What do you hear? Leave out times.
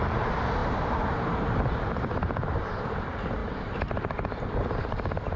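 Wind rushing over the microphone of a handlebar-mounted GoPro Hero 8 Black on a moving bicycle, mixed with tyre and road noise.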